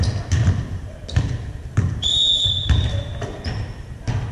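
A ball bouncing repeatedly on a hardwood gym floor, a dull thump every half-second to second. About two seconds in there is a short high-pitched tone lasting under a second.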